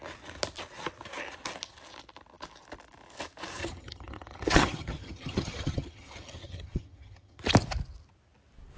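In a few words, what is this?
wrapping paper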